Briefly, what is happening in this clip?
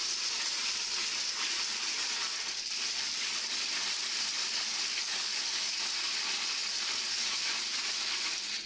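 Hands scrubbing wet snails in a metal basin: the shells clatter and grate against each other and the metal in a steady, noisy rush.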